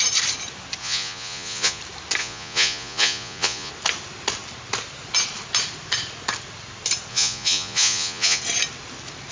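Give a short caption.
Knife or machete blade striking wooden stakes.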